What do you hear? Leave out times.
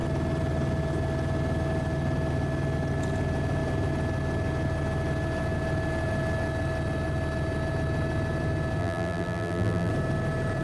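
Helicopter in flight, heard from aboard: a steady, unchanging drone of engine and rotor noise with a constant high whine over it.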